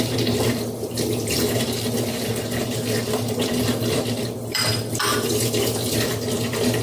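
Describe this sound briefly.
Kitchen tap running into a sink while dishes are rinsed.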